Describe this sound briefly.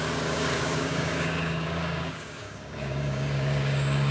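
Cummins ISX inline-six diesel in an International ProStar truck running under load. Its sound drops off briefly several times and comes back, as the throttle is lifted for gear changes on the 18-speed transmission.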